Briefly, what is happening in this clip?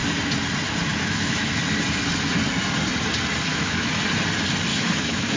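Yanmar AW82V rice combine harvester running as it cuts rice, its engine and threshing machinery making a steady, dense drone that grows gradually louder as the machine comes closer.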